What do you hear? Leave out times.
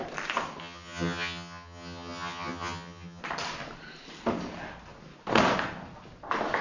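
Footsteps crunching and scraping over loose rubble and broken debris, with irregular clinks and crackles.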